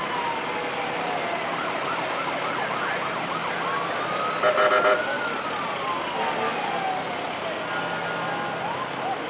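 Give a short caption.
Fire truck siren wailing.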